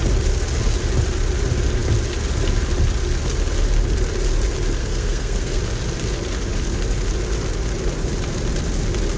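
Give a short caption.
Steady road and engine rumble heard from inside a moving car driving in rain, with rain hissing on the car.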